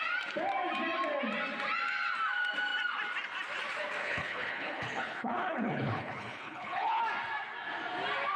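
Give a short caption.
Spectators and players talking and shouting in a large roofed court, their voices echoing, with a basketball bouncing on the court floor during play.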